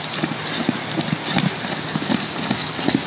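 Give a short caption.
Hoofbeats of a ridden horse on a sand arena: faint, soft thuds in a steady rhythm.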